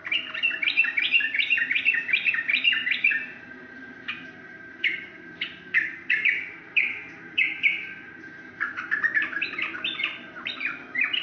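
Caged yellow-vented bulbul (trucukan) singing: a fast, bubbly run of chattering notes, then a few separate down-slurred calls, then another quick bubbly run near the end, over a faint steady hum.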